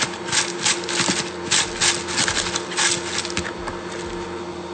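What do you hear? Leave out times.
Pieces of salted fish and toasted rice powder being shaken and tossed in a plastic tub, a fast rattling patter, while the fish is coated with rice powder for fermenting.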